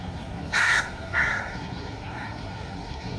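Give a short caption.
Crows cawing over a steady background hiss.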